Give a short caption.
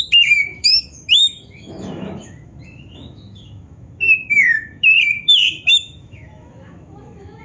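Oriental magpie-robin (black-breasted kacer) singing: six bursts of rapid, loud whistled notes that slide up and down.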